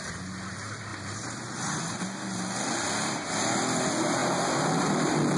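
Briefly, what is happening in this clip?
Engine of a modified Jeep CJ-style rock crawler revving as it climbs a rock ledge, growing louder as it pulls up close.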